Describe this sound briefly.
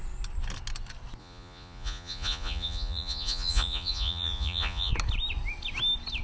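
A small bird chirping repeatedly in quick rising and falling notes over a steady low rumble, with scattered light metallic clicks from an Allen key and a screw being worked into a bracket.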